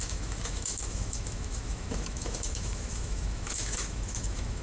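Light clicks and rustling of hands working inside an opened flat-screen TV, freeing a flat ribbon cable and its plastic clips. One sharp click about a second in and two more close together near the end.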